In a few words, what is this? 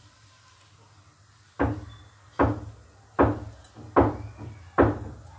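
pouring oil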